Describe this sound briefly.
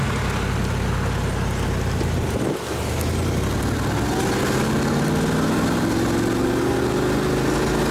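A 1970 Chevelle SS's LS5 454 big-block V8 running under way, heard from inside the car.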